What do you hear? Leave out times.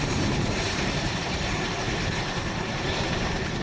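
Boeing CH-47 Chinook tandem-rotor helicopter flying low past.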